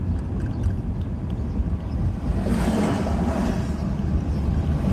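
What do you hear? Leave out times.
Car road noise heard inside the cabin: a steady low rumble of engine and tyres.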